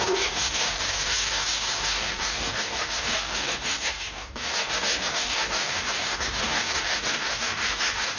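Stiff-bristled hand brush scrubbing wet, soapy concrete paving blocks in rapid back-and-forth strokes, scouring off moss. There is a brief pause about halfway through, and the sound cuts off suddenly at the very end.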